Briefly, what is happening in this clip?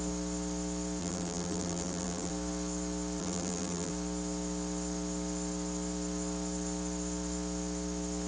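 Steady electrical mains hum, a buzzy drone with a stack of overtones and a light hiss, unchanging throughout.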